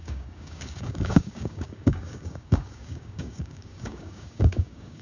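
Footsteps of a person walking, with knocks and rubbing from the handheld phone: a string of irregular thumps.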